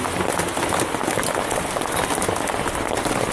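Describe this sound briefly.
Steady rain falling on forest foliage: a faint, dense patter of many small drops.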